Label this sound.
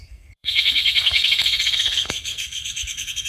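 bird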